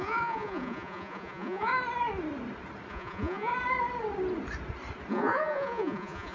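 Female Persian cat in heat calling: four drawn-out yowls, each rising and then falling in pitch, about a second and a half apart.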